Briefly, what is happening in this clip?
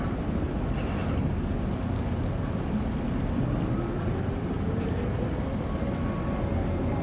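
Steady low engine rumble.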